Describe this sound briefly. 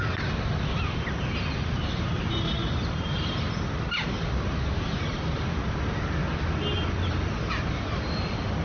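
Outdoor ambience of birds calling here and there over a steady low rumble.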